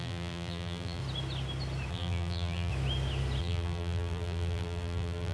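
Car engine idling steadily, a low even hum. A bird chirps a quick series of short calls over it between about a half and three seconds in.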